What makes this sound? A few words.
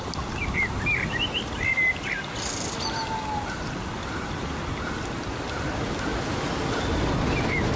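bird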